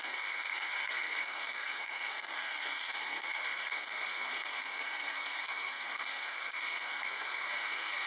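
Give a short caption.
Beef steaks sizzling in a frying pan over an Iwatani Junior Compact single gas burner: a steady hiss with scattered spattering crackles.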